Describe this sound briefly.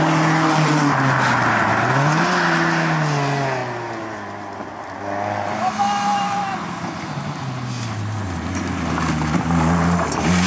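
Rally cars, among them an Opel Corsa A with a 1.2-litre engine, driven hard past the camera: the engine revs climb and drop again and again through gear changes and braking.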